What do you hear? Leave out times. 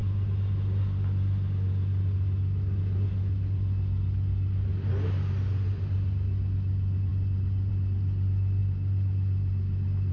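A car's engine idling steadily, heard from on board the stationary car.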